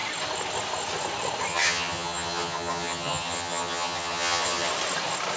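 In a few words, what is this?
insect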